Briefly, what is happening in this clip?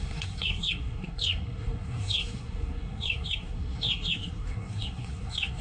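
A spring doorstop batted again and again by a puppy's paw, twanging and rattling in repeated bursts.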